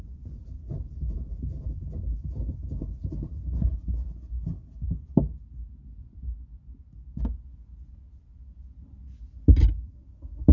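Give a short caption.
Screwdriver refitting a screw into the plastic grab handle of a VW Golf Mk5 tailgate trim panel.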